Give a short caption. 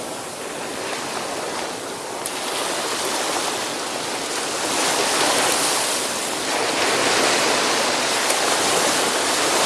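Small ocean waves breaking and washing up a sandy beach.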